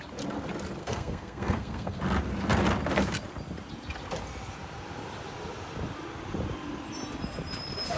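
Diesel engine of a Mack LR garbage truck running as the truck rolls up and stops at the curb, with short hisses from its air brakes, the loudest a little past the middle.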